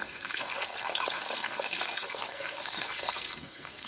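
Night insect chorus: a rapid high pulsing trill, about ten pulses a second, over a steady high buzz. Small irregular splashes and ticks come from hands working over wet plastic.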